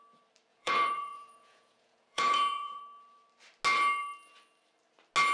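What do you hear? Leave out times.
Blacksmith's hand hammer forging hot steel on an anvil.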